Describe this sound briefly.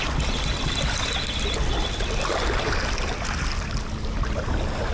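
Shallow seawater lapping and trickling against a rocky shore, with a few sharp clicks.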